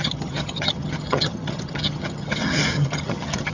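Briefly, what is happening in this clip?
Onion rings being bitten and chewed close to the microphone: faint, irregular crisp crunches and chewing.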